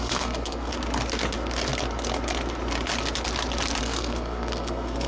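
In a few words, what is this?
plastic packaging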